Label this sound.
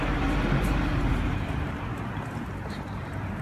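traffic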